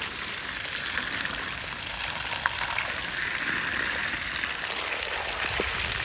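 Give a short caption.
Water from a garden hose spraying onto raw beef hooves and tripe in enamel basins, a steady splashing of water on meat and metal.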